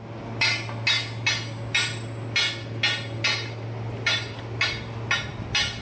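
Hammer blows on steel, about two a second, eleven strikes with a brief pause midway, over a steady low hum.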